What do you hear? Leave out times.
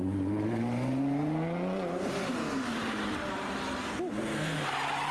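Modified cars driving off on a wet road: a deep, low engine rumble from the Chevrolet pickup.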